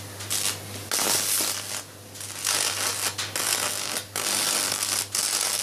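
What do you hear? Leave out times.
Electrical arc at live electrodes burning into a circuit board and capacitor, crackling and sizzling irregularly over a steady low electrical hum.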